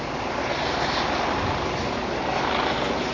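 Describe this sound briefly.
Steady rumbling roar of a helicopter flying overhead.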